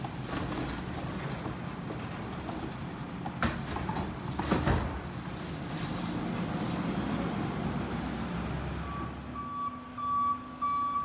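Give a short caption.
Mack LR garbage truck running.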